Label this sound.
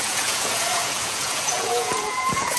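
dog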